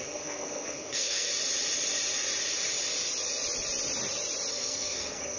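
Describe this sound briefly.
Grid cloth roll-cutting machine running, its spindle turning the mesh roll while a rotating circular blade cuts through it. A steady, high hiss rides over the machine's running noise.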